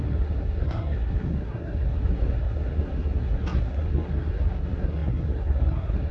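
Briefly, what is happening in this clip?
Strong coastal wind blowing across the microphone as a steady low rumble.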